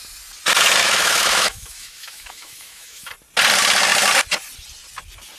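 Pneumatic impact wrench hammering the leaf-spring U-bolt nuts loose: two runs of about a second each, then a string of short quick bursts near the end as the trigger is blipped.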